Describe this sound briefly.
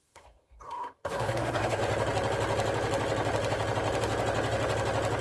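Electric domestic sewing machine stitching steadily through layered cotton gingham and terry cloth.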